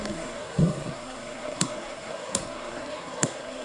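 Computer mouse clicks, four short sharp clicks spread about a second apart, with a soft low thump just under a second in. A faint steady hum runs underneath.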